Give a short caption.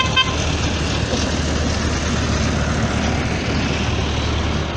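Vintage tractors driving past one after another, their engines running steadily.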